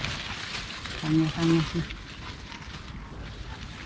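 Grass and leaves rustling and crackling softly as a man searches through the undergrowth by hand, with a brief two-syllable voiced murmur about a second in.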